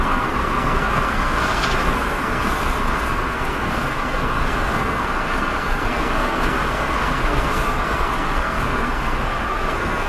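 Steady road noise inside a car cruising at highway speed: tyre noise on the tarmac and engine hum, even and unchanging.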